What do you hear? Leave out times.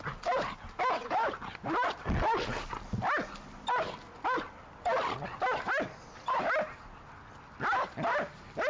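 Dogs barking repeatedly while they play and wrestle.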